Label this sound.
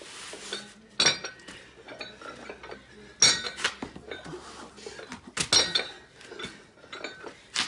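dumbbell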